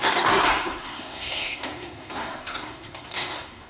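Rustling and light knocks of a tape measure being handled and held up into the corner of a frame, loudest near the start, with one sharp click a little after three seconds in.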